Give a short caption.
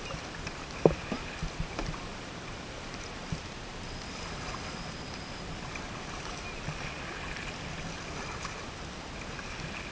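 Water splashing and rippling around a kayak as it is paddled down a shallow, fast-moving river riffle.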